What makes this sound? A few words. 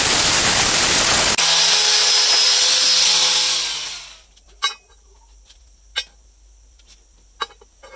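angle grinder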